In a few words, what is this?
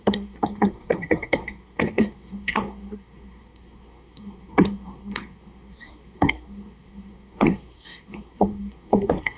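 stylus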